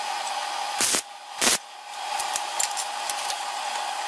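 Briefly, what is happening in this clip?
Electric arc welder tack-welding steel L-angle pieces onto a driveshaft tube: a long stretch of steady crackling arc noise.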